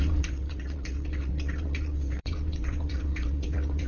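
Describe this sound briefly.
Pomeranian lapping water from a bowl.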